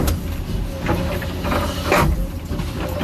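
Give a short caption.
Hyundai HX220AL excavator's diesel engine running steadily under the work.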